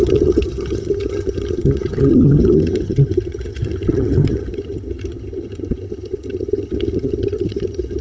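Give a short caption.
Underwater sound heard through a camera housing: a steady muffled hum and rush with bubbling and gurgling, louder gurgles coming a few times.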